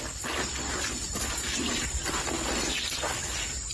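Hands scooping wet gravel and muddy water into a gold pan in a shallow stream pool, with short scrapes and splashes about once a second over a steady low rumble of running water.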